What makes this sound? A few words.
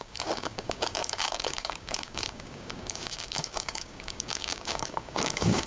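booster pack wrapper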